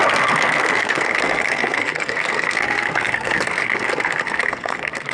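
Crowd in the stands applauding and cheering, many hands clapping at once, with a short cheer at the very start; the clapping thins out near the end.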